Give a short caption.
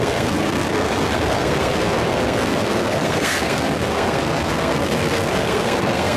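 Steady, heavy wind rush on the microphone of a motorcycle-mounted camera at highway speed, with the Royal Enfield Thunderbird 500's air-cooled single-cylinder engine running underneath.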